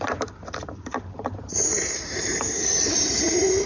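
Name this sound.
human hiss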